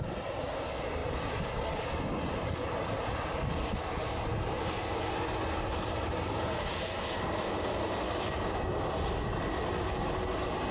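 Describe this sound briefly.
Jet airliner engines running loud and close, a dense roar with steady whining tones.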